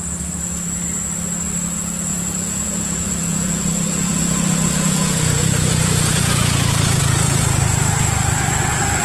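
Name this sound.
insects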